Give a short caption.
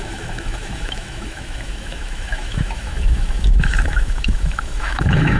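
Scuba diver's regulator breathing underwater.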